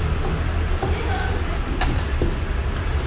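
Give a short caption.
Light wooden clicks and taps as a thin wooden lattice panel in its frame is handled and shifted on a workbench, over a low steady hum.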